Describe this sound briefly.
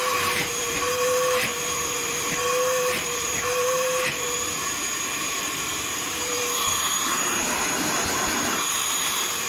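Einhell TE-VC 18/10 Li cordless wet and dry vacuum cleaner running at full power: a steady rush of air with a constant motor whine, loud but not really loud.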